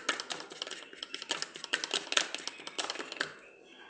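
A spoon stirring wet baby cereal in a small plastic bowl, making a quick, irregular run of clicks and taps against the bowl that dies down shortly before the end.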